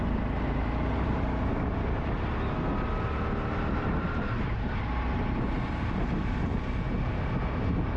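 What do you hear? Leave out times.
Motorcycle engine running steadily while riding along a city road, with a constant low rumble of wind and road noise and other traffic around.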